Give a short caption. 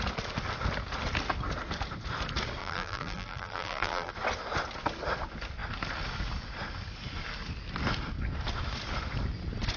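Mountain bike riding fast down a dirt singletrack: wind rushing over the camera microphone with the rumble of knobby tyres on dirt, and frequent rattles and clicks from the bike over roots and rocks.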